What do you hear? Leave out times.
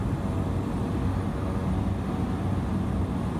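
Light aircraft's propeller engine droning steadily in flight, heard from inside the cabin.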